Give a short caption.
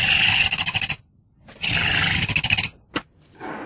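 A small corded handheld power tool is worked against the steel axe head in three runs that start and stop sharply.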